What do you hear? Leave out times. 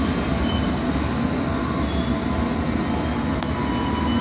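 London Underground S7 Stock train running alongside the platform: a steady rumble of wheels on rail.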